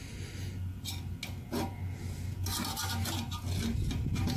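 Steel wire scraping and clicking against a small metal pail of used motor oil as the bolt hung on it is moved in the oil quench: a few light clicks, then a run of scratchy rattles over the last two seconds. A steady low hum runs underneath.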